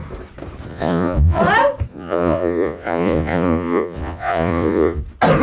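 A person coughing over and over in several separate bouts, with strained voice sounds mixed in: a sick person's coughing fit.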